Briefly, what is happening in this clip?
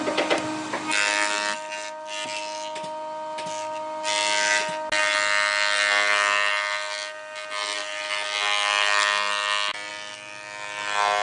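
An industrial thickness planer runs with a steady machine whine while its cutterhead planes a wide panel of reclaimed pallet wood, a loud rough cutting noise.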